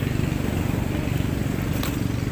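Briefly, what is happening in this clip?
Handling noise from unpacking a fishing rod.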